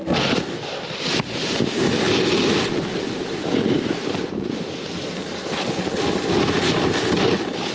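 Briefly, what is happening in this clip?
Snowboard sliding and carving over snow, a loud, steady, rough scraping hiss that swells and eases with each turn, mixed with wind buffeting the microphone close to the board.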